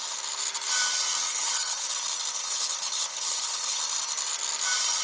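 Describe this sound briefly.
Craftsman circular saw mounted as a chop saw, its motor running steadily while the toothed blade cuts a stick of wood.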